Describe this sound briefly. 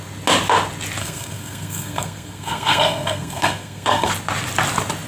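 Hand and plastic spoon scooping grated cassava mixed with grated coconut out of a plastic bowl: soft scrapes and a few light knocks against the plastic, in short irregular bursts.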